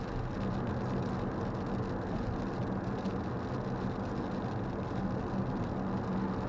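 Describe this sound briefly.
Steady in-cabin road noise of a car cruising at highway speed on a wet expressway: tyre noise on the wet surface with a constant low engine and drivetrain hum.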